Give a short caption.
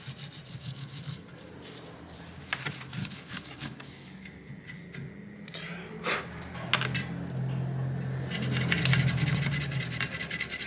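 A cloth or tissue rubbing over a graphics card's circuit board and GPU die in repeated back-and-forth wiping strokes, cleaning off old thermal paste.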